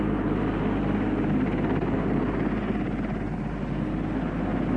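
Twin-turbine Westland Wessex helicopter hovering overhead with a heavy load slung beneath: steady rotor and turbine noise.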